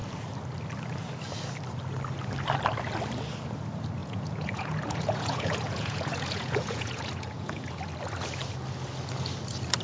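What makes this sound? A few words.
kayak paddle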